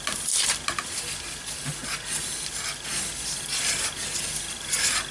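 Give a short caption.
Bone folder rubbed over freshly glued paper on a large card tag, pressing it flat. It makes a faint, dry rubbing.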